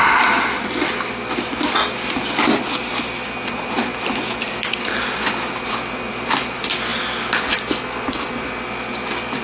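Handling noise from a leatherette travel cocktail case: a soft brushing at first, one sharp knock a little under three seconds in, then scattered light clicks and taps as the door and contents are fiddled with.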